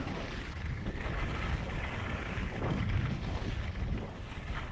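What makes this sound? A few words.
skis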